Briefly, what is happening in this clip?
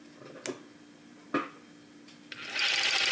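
Merrow industrial overlock sewing machine stitching an overlocked edge on denim.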